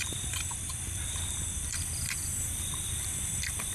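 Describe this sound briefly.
Eating sounds from grilled fish picked apart and eaten by hand.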